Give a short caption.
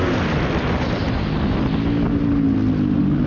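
Yamaha YZ450F supermoto's 450 cc single-cylinder four-stroke engine heard onboard at race pace, revving up through the gears again and again and dropping back between each run.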